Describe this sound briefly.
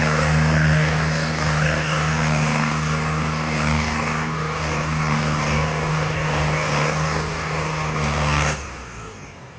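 Diesel tractor engine revved hard under load, trying to pull a stuck trolley out of mud.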